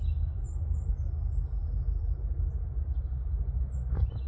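Birds chirping, a few short high calls in the first second and a half and again near the end, over a steady low rumble.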